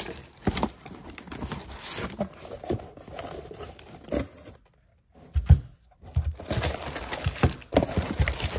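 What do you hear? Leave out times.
Clear plastic bags crinkling and rustling as bagged toy parts are handled, in irregular bursts with brief pauses, and a few light knocks.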